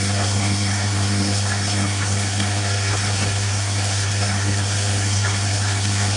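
Aquarium pump running: a faint, steady low hum with water trickling softly.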